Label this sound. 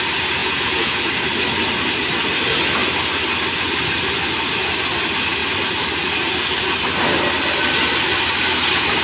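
sawmill machinery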